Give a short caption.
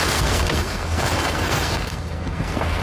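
Fabric of a pop-up tent rustling and swishing as it is unfolded and spread open, with a few sharp rustles, over a steady low hum.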